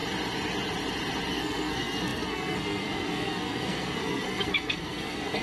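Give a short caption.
Diesel engines of a Sonalika DI-740 III tractor and a JCB 3DX backhoe loader running steadily, the tractor standing idle while the backhoe digs.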